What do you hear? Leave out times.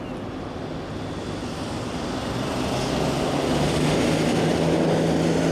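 A road vehicle driving past.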